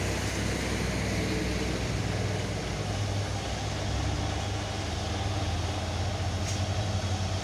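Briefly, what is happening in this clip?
Heavy diesel truck engines pulling up a hill in low gear, a steady low drone.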